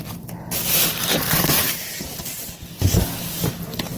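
Cardboard mailer being torn and pulled open by hand, with rough ripping and rustling, and two heavy thuds, about one and a half and three seconds in, as the package is handled.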